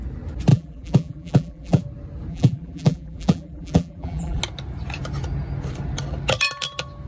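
Mallet blows on a long steel drift set through a trailer brake drum's hub, driving out the inner axle seal and wheel bearing from behind: eight sharp strikes in two runs of four, about two or three a second, with the drum ringing faintly after them. Near the end, a short metallic clatter with a ringing note.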